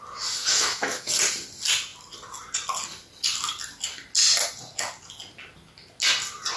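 Close-miked eating sounds of a man chewing a mouthful of fufu and chicken in soup: wet chewing and lip smacks in irregular short bursts, with one sharp click a little after four seconds in.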